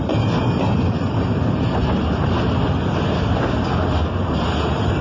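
Double-stack intermodal freight cars rolling past: a steady rumble of steel wheels on rail, with a couple of sharp clacks from the wheels near the start.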